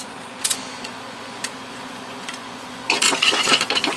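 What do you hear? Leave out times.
Small clicks and taps of an Aim-TTI I-Prober 520's plastic case and circuit board being handled, over a faint steady hum.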